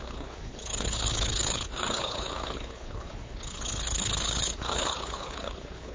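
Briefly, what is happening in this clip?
Domestic tabby-and-white cat purring steadily.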